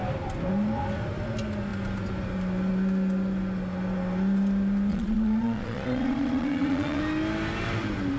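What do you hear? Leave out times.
Lotus Exige S V6's supercharged 3.5-litre V6 heard from inside the cabin at full race pace. The revs climb through the gears.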